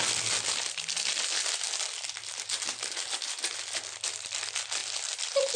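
Orange peel being torn and pulled off by hand close to the microphone: a dense, continuous crackling and crinkling.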